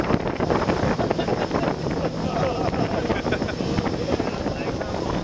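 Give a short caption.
Wind buffeting the microphone over a motorboat's engine running steadily at towing speed, with rushing water from the wake.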